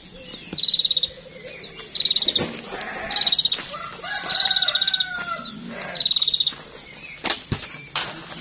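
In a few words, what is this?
animal calls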